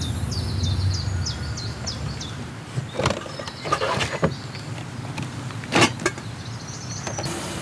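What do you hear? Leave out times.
A few sharp knocks and clatters as camping gear is handled at a car's open boot, with a small bird chirping in the background.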